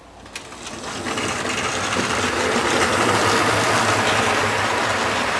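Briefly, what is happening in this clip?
Model train running: a 1970s Hornby Silver Seal tender-driven OO gauge locomotive, Evening Star, pulling coaches.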